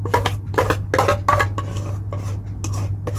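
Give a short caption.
Quick runs of sharp clinks and taps on a stainless steel mixing bowl as the banana cake batter is scraped out into the baking pan, with a steady low hum underneath.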